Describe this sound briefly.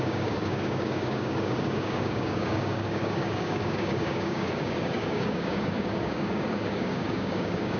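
Combine harvester running under load while cutting a dry crop: a loud, steady drone of engine and threshing machinery with a constant low hum.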